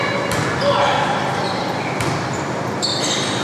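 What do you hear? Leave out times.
A volleyball rally in a gym: the ball is struck sharply a few times, over crowd voices echoing in the hall. Short high squeaks come now and then through the play.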